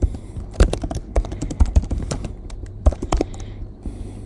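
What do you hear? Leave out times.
Typing on a computer keyboard: a run of irregular keystrokes.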